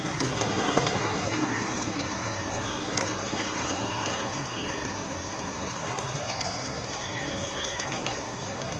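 Battered cauliflower pieces deep-frying in hot oil in a steel pan: a steady sizzling hiss with fine crackles.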